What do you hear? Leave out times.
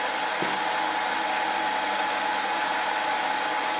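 Mini lathe running steadily, its motor and gears whining, while the cutting tool turns a 50 mm cast iron bar.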